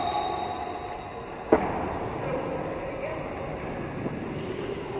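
Roller hockey play in a large reverberant hall: quad skate wheels rolling on the rink floor and players calling out. About a third of the way in comes one sharp, loud crack from play.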